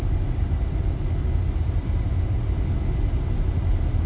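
Steady low road rumble inside a Tesla's cabin, cruising at about 80 km/h.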